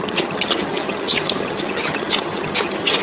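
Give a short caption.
Soft, airy foam filling from a cut-open squishy toy being squeezed and pulled apart by hand, giving faint, irregular little crackles and pops.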